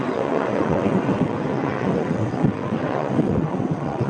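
Embraer 170 jet airliner passing low overhead on landing approach, gear down: a steady rush of twin turbofan engine noise, loudest right at the start.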